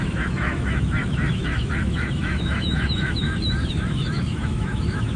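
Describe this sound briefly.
Eastern spot-billed ducklings peeping, many short high calls in quick succession, over a steady low background noise.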